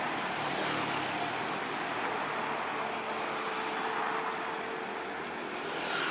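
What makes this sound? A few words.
road traffic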